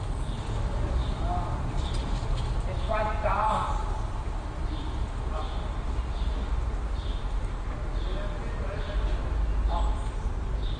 (binaural) quiet Sunday morning at the balcony at Nogatstraße. an aimlessly wandering man explaining something to a family who are packing their car for vacation trip.
Berlin, Germany, 31 May